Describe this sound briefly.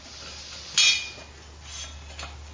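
Ratchet and socket clinking against a steel exhaust header pipe while O2 sensor adapters are screwed into its bungs.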